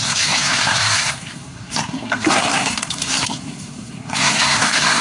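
Water poured from a plastic scoop into a stainless steel basin, splashing and filling it in three pours, each lasting a second or so.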